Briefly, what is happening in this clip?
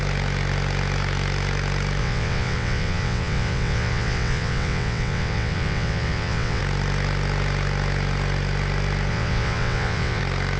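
Simplicity garden tractor's engine running steadily.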